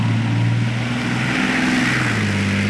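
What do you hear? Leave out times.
Leopard 2A6A3 main battle tank's V12 diesel engine running under load as the tank drives through mud.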